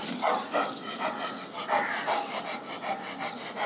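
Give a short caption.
A dog panting.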